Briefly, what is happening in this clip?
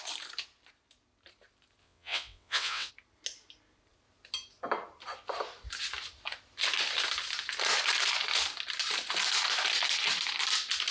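Plastic packaging of a pack of sliced cheese crinkling and rustling as it is torn open and handled. The crackling comes in several long stretches.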